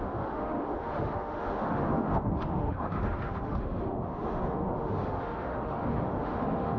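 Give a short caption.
Surf and wind noise on an action camera in the waves: a dense, steady wash of breaking water broken by many short splashes, with wind buffeting the microphone.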